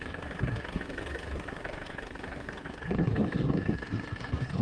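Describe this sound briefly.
Wind blowing across the microphone.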